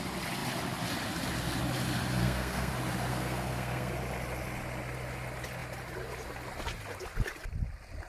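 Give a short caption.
Small outboard motor running steadily as it pushes a light plywood boat across the water, with the wash of the hull and wind on the microphone.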